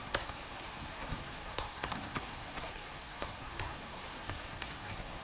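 Computer keyboard typing: irregular, scattered key clicks, some sharper than others, over a low steady hum.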